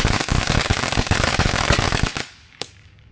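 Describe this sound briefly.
Consumer ground firework fountains spraying sparks: a continuous hiss laced with dense crackling.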